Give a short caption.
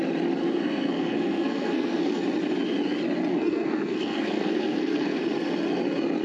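Simulated engine sound from an ESS-Dual sound unit in a Traxxas TRX-4 Bronco RC crawler, running steadily as the truck drives.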